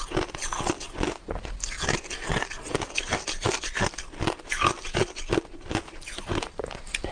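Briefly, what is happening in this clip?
Ice crunching and crackling as a person bites and chews a block of reshaped ice coated in green matcha powder.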